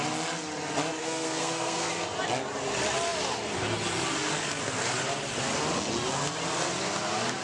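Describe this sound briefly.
Several demolition derby cars' engines revving at once, their pitches rising and falling over one another, with scattered short knocks from cars hitting each other.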